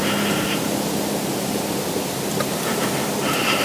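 Steady rushing wind noise over the camera microphone, with a low steady hum under it. Two brief hissy bursts come just after the start and again near the end.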